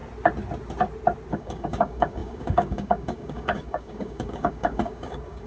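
Mini Rex rabbit grooming: a string of quick, soft clicks from its licking, about three a second at an uneven pace.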